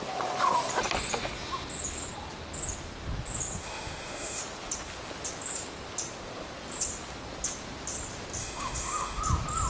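Outdoor ambience of small animal calls: a short, high-pitched chirp repeats about twice a second. Near the end comes a quick run of up-and-down warbling notes, and there is one sharp click about a second in.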